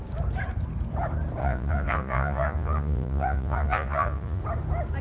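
A dog yipping and whining in a quick run of short, rising-and-falling cries, thickest in the second half.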